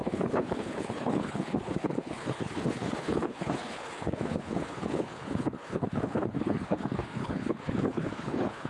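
Wind buffeting the microphone in uneven gusts, over the wash of small waves breaking on a rocky, pebbly shore.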